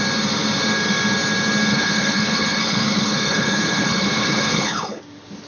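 Electric food processor's motor running steadily at speed, chopping liver and pork cheek into a smooth liver-sausage emulsion. About five seconds in it is switched off and winds down with a falling whine, followed by a sharp click near the end.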